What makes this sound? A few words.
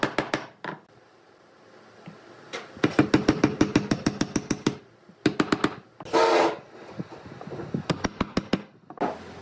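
wood joint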